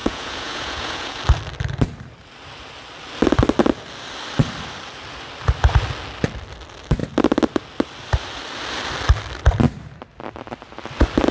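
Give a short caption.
Aerial firework shells bursting in a display.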